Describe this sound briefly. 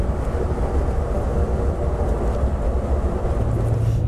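Volvo 9600s multi-axle bus cruising on the highway, heard from inside: a steady low rumble of engine and road noise.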